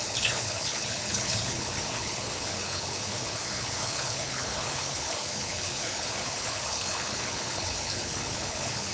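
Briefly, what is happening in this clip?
Handheld shower head spraying water onto a wet kitten's back and into a bathtub: a steady hiss of running water.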